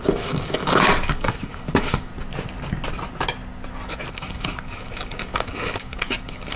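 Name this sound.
card pack wrapper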